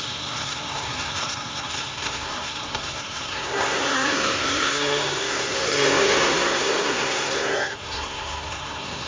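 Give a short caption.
Table saw running, cutting handholds into the spruce hive box with the blade cutting across the wood.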